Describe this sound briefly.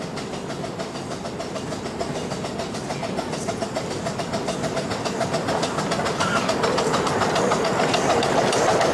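Miniature steam locomotive approaching and passing at the head of a passenger train.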